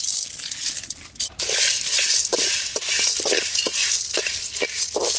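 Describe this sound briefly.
Whole spices (cloves, cinnamon stick, black pepper, cumin seeds, bay leaves) tipped into a dry aluminium kadai over a wood fire and dry-roasted.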